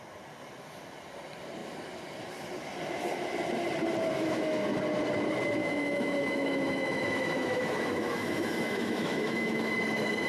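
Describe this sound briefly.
Great Northern Class 387 electric train running in along the platform, wheels rumbling, its motor whine falling in pitch as it slows, under a steady high squeal.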